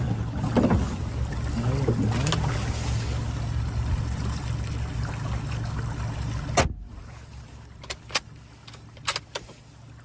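A small boat's motor running with a steady low hum, then a single loud rifle shot about six and a half seconds in, followed by a few short sharp clicks.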